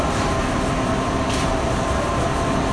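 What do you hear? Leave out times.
Supermarket background noise: a steady low rumble with a faint hum and a few light clicks and knocks.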